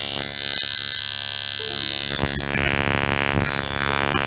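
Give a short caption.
DC CDI (capacitor-discharge ignition) firing sparks in quick succession, triggered at a simulated engine speed climbing toward its 5000 rpm rev limiter: a loud, steady electric buzz.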